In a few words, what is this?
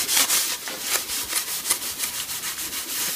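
rag rubbing wood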